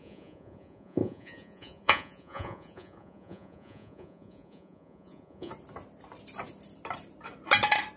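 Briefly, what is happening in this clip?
Porcelain plates set down on the table and metal forks clinking against them: scattered clinks and knocks in several clusters.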